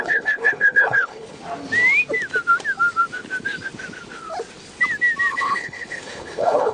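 Young Rottweiler puppies whining in high-pitched squeals, in quick runs of short squeals. There is a longer drawn-out whine in the middle and rougher yips near the end.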